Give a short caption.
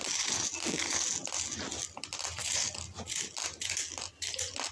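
Raw basmati rice being chewed.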